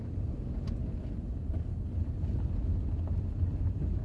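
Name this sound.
car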